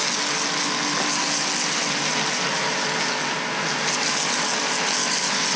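Ryobi pressure washer running, its high-pressure jet from a handheld spray gun blasting water onto concrete: a steady loud hiss of spray with the machine's hum underneath.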